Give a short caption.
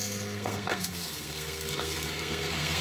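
A knife scraping and peeling the skin off a green papaya, with plastic gloves rustling and many short sharp strokes.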